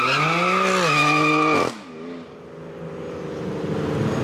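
BMW M4's twin-turbo straight-six revving high, its note climbing and then holding, with tyres squealing in a burnout; the sound cuts off abruptly about two seconds in. After that the engine runs more quietly at lower, steady revs, gradually growing louder.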